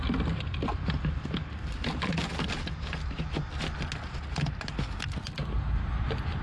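Irregular clicks and knocks of plastic fuel hoses and fittings being handled at a diesel engine's fuel filter, over a steady low hum.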